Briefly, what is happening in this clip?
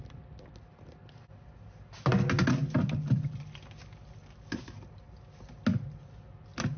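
Kitchen handling sounds at a stainless steel sink.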